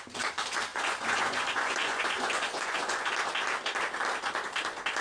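Audience applauding, a dense patter of many hands clapping.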